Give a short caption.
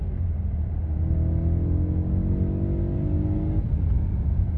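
2009 BMW E92 M3's S65 V8 with an Eisenmann cat-back exhaust, heard from inside the cabin, accelerating through the gears.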